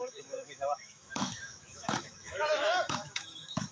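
A volleyball struck by hand in a rally: four or five sharp slaps about a second apart, the first the loudest, with shouting voices between them.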